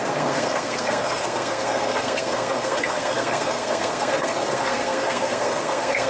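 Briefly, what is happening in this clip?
Steady trickle of running water from a fish tank's filter, with a few faint ticks.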